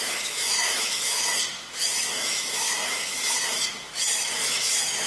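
Steel plane blade rubbed back and forth on a wet 1000-grit waterstone: a steady gritty hiss in long strokes with a brief pause about every two seconds, as the cambered edge is honed.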